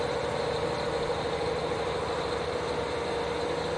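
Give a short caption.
Interior sound of a KiHa 40 diesel railcar: its diesel engine gives a steady, unchanging drone, with a few faint clicks and rattles scattered through it.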